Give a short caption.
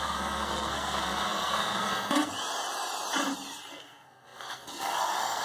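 Corded electric drill running a hole saw through a scrap-wood board to cut out a round wheel blank.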